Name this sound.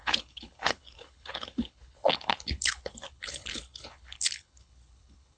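chewing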